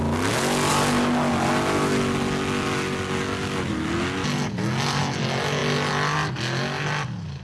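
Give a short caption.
Formula offroad buggy's engine held at high revs.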